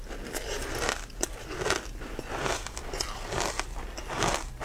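Ice being bitten and chewed close to a clip-on microphone: a run of irregular crunches and crackles as the frozen pieces break between the teeth.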